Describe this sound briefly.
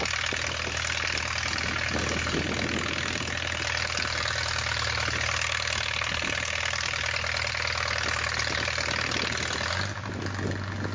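Farmall 300 tractor engine running steadily at a distance while pulling a disc harrow and quack digger through the soil, under a steady hiss.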